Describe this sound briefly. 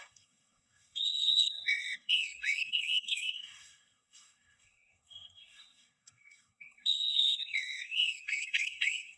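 Oriental magpie-robin singing: two loud phrases, each opening with a clear held whistle and breaking into quick notes that jump up and down, with softer calls between them.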